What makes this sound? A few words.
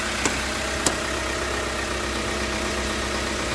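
truck engine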